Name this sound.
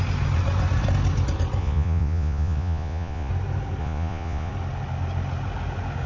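truck engine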